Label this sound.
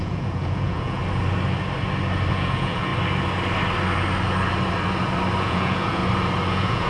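motor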